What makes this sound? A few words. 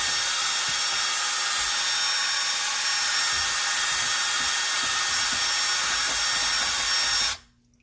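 drill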